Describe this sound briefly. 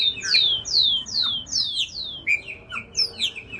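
Giant cowbird (iraúna-grande) singing.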